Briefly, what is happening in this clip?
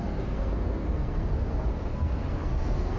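Wind buffeting the microphone over the steady wash of sea surf breaking on a rocky shore.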